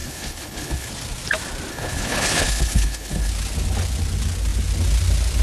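Caulk gun in use while running a bead of caulk: a few light clicks and a short squeak about one and a half seconds in, then a low rumble from about two seconds in.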